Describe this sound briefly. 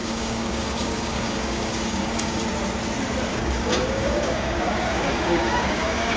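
Workshop machinery noise in a welding and machine shop.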